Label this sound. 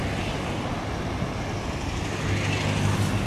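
bus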